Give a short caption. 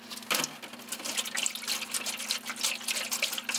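Engine oil draining from the oil pan's drain hole and splashing into a drain pan.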